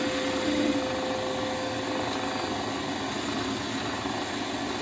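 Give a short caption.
Wood lathe spinning a bowl blank while a turning tool cuts it, a steady hiss of cutting over the machine's running.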